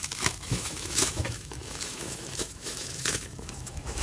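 Clear plastic packaging bag crinkling and crackling as a round foam seat pad is pulled out of it, with louder crackles about a second in and near the end.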